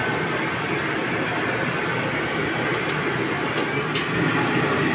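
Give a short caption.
Steady low roar of commercial kitchen equipment, such as a wok burner or an exhaust hood, with a few light clicks of metal tongs against the wok.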